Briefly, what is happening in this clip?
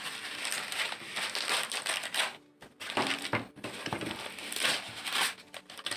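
White foam packing end caps being handled and pulled off a laptop in a plastic sleeve: foam rubbing and scraping with plastic rustling.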